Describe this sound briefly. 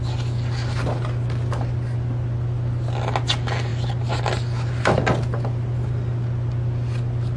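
Pages of a photobook being turned and handled.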